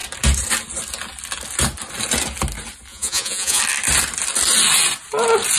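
Thin paper wrapping rustling and crinkling as it is handled, turning into louder, denser rustling and tearing from about three and a half seconds in as it is pulled open off a book.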